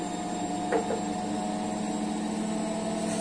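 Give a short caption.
A steady mechanical hum, like a small motor running, with a couple of faint clicks.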